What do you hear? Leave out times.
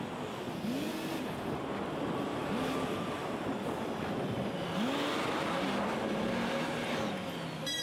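City street traffic heard close by: cars and trucks passing, their engine notes rising and falling as they pull away.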